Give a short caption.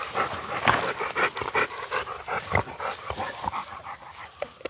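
Two Rottweilers panting as they mouth and tug a long dead branch through grass, with many sharp cracks and rustles from the wood and grass.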